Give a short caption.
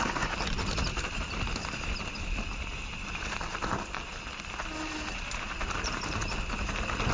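Mountain bike rolling fast down a dirt and gravel trail: wind buffeting the helmet-mounted action camera's microphone, with tyre rumble and scattered knocks and rattles from the bike over the rough ground, under a steady high buzz.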